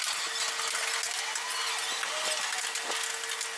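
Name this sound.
shop vacuum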